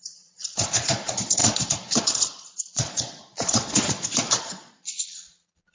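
Computer keyboard typing: quick runs of keystrokes broken by short pauses, tailing off into a few single key clicks near the end.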